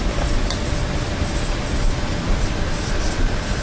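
Marker writing on a whiteboard: short, faint, intermittent squeaks and scratches of the felt tip on the board.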